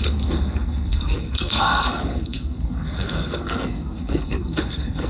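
A person chewing pork: irregular soft, wet mouth clicks and squishes, with one sharper click a little under two seconds in.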